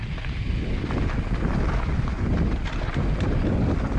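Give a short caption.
Wind buffeting the camera microphone as a mountain bike descends a dirt trail, with a steady rumble from the moving bike.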